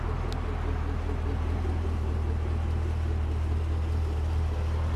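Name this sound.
vehicle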